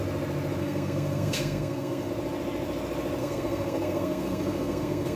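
An engine idling steadily, with one sharp click about one and a half seconds in.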